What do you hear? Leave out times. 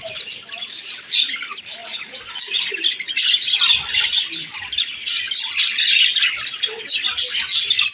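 Budgerigars chirping and chattering in many short, high calls overlapping one another.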